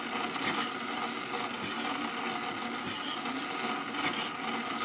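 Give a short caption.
Super 8 film projector running: a steady mechanical whirr and clatter from its film-advance mechanism.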